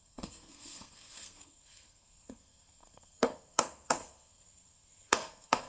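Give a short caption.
Dead-blow mallet with a hard rubber-like head knocked against a ceramic tile floor.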